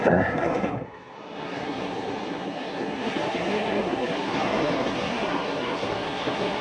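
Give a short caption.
Ocean surf breaking and washing up the beach, with wind buffeting the microphone.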